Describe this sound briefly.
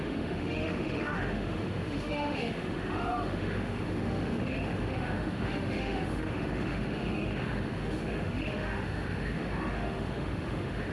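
Ferry engine running steadily with a constant low rumble and rush of water and wind as the boat pulls away from the pier.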